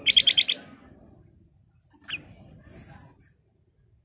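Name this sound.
bulbul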